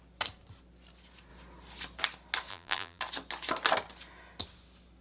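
Tarot cards being handled and shuffled: a string of short, sharp card snaps, sparse at first and then a quick run about two to four seconds in, as a card is drawn from the deck and laid on a wooden table.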